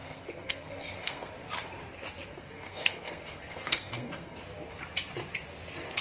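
A person chewing food close to the microphone, with irregular sharp wet clicks and crunches about every half second to a second.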